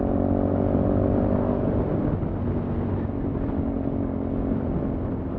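Sinnis Terrain 125's air-cooled 125 cc engine running at a steady cruising speed under way, breathing through a Toro aftermarket exhaust can, with low wind rumble. The engine note eases slightly about two seconds in.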